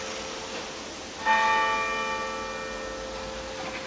Einde avondklok210428 22h00
The end of the Corona curfew at 22h00, as recorded in the city of Groningen (Tuinbouwdwarsstraat/Klein Vaticaan) at the 28th of April 2021.
Het einde van de Corona-avondklok om 22:00, opgenomen in de stad Groningen (Tuinbouwdwarsstraat/Klein Vaticaan) op 28 april 2021.
church-bell, field-recording, tijd